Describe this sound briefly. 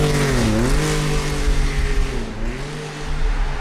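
Yamaha XSR900 with an inline-three engine and a Hindle EVO megaphone exhaust accelerating past.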